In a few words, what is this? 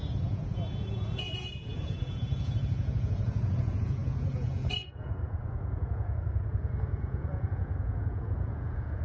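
street noise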